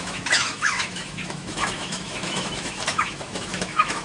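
Many small caged songbirds chirping together, an irregular scatter of short, high chirps and call notes overlapping one another.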